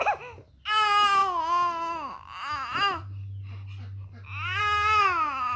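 Infant fussing and crying: a short whimper, then two long drawn-out wails that rise and fall in pitch, with a brief lull between them.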